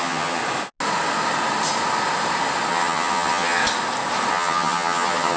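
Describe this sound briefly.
Steady roar of a gas-fired glory hole burner in a glassblowing studio.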